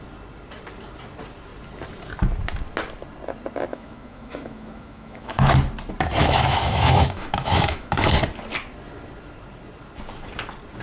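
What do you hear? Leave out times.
Paper crinkling and rustling in several bursts as party streamers and decorations are laid out on a wooden table, with a few light knocks of objects being set down.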